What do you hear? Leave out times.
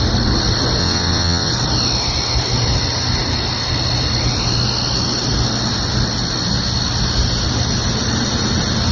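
Steady chorus of singing insects: several continuous high-pitched trills at different pitches, over a faint low rumble.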